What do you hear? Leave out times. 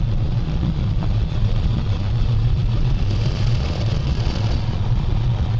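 Semi-truck diesel engine idling: a steady low drone heard from inside the cab.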